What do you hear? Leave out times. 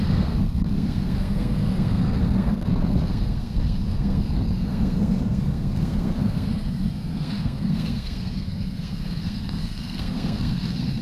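Wind buffeting a pole-mounted action camera's microphone as a snowboard slides downhill, with the hiss of the board scraping over packed snow.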